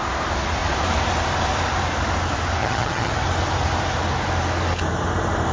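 Steady low rumble of road traffic on a snow-covered street, with a faint click about four and a half seconds in.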